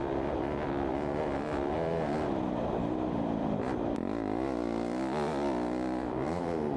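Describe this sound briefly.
2017 Yamaha YZ250F four-stroke single-cylinder motocross engine under hard riding, its pitch rising and falling over and over as the throttle is opened and closed and the gears change.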